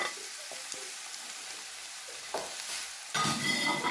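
Cooked red kidney beans being spooned into a frying pan of minced meat, with a steady sizzle and a spoon scraping against the pan. The scraping comes briefly a couple of times, then a louder stretch of scraping and sizzling runs for about a second near the end.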